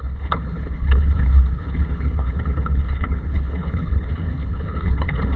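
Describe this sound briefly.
Steady muffled rumble with fine rattling from a bike rolling along the road, heard through an action camera's waterproof case, with road vibration coming through the case.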